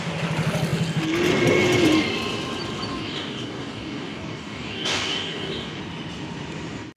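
Street traffic: a motor vehicle's engine buzzing over steady road noise, with a short pitched tone about one and a half seconds in. The sound drops out for a moment near the end.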